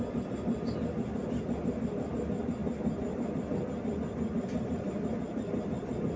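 PAZ 32054 minibus's V8 petrol engine, converted to run on gas, idling steadily with the bus standing, heard from inside the passenger cabin.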